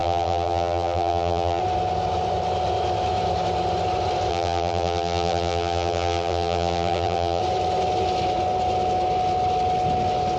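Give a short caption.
Ore train's diesel locomotive running steadily, a constant high whine over a heavy engine rumble.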